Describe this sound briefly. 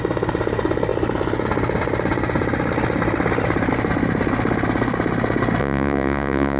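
Mil Mi-8 helicopter's twin turboshaft engines and main rotor running in flight: a fast rotor beat under a thin steady turbine whine, growing gradually louder as it comes in low.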